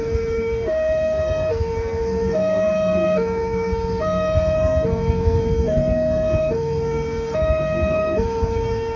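Small horn loudspeaker of a mini bōsai musen (Japanese disaster-warning PA replica) sounding a hi-lo siren: a high and a low tone alternating evenly, each held just under a second.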